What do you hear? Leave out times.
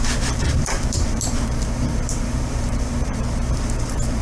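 Computer mouse sliding across a desk or mousepad while erasing in an image editor.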